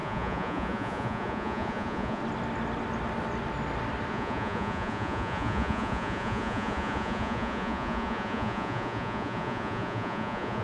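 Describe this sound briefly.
Steady rumble of a freight train and road traffic.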